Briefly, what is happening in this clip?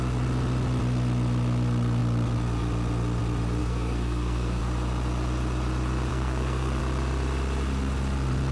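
Motorcycle engine running steadily on the road, its pitch stepping up and down a few times.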